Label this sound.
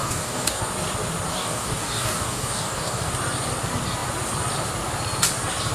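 pruning shears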